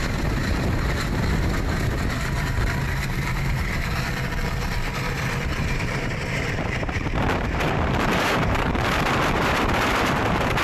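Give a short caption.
Steady rumble and clatter of trains running side by side: a diesel-hauled double-stack container freight on the parallel track, heard from a moving train.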